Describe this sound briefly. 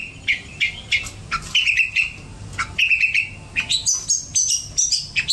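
A caged songbird singing loudly without a break.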